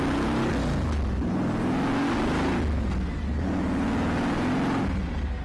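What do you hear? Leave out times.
Touring motorcycle's engine running on a chassis dynamometer during a dyno run.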